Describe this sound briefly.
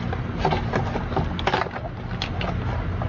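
Cardboard box being opened by hand: irregular crackles and snaps as a cardboard flap is pulled and handled.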